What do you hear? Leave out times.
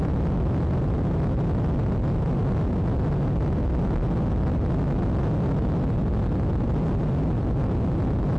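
Jet airliner's engines at takeoff thrust, heard inside the cabin during the takeoff roll.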